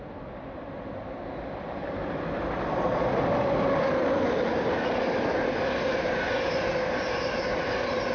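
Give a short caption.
Electric InterCity 225 express, a Class 91-hauled set of Mk4 coaches, approaching and running through the station at speed without stopping.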